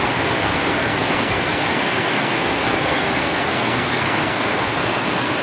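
Heavy rain falling in a downpour: a steady, even hiss with no breaks.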